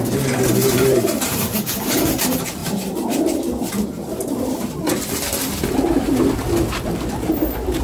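Domestic pigeons cooing in the loft, several low warbling coos overlapping and fading out about seven and a half seconds in. Near the end one loud, sudden thump.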